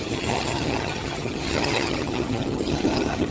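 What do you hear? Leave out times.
Wind buffeting the microphone over water lapping at a beach.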